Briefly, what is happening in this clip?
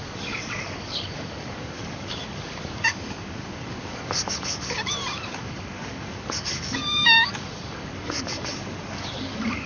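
Domestic cat meowing several times, short meows that rise and fall in pitch.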